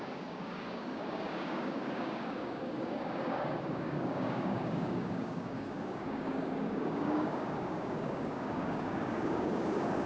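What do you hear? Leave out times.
Jet noise of a Boeing 737-800 on final approach with its gear down, its two CFM56-7B turbofans giving a steady rushing rumble as the airliner passes and flies away.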